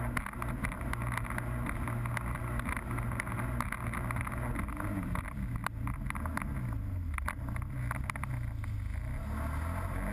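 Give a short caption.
Jet ski engine running at speed across the water, heard from the handlebars.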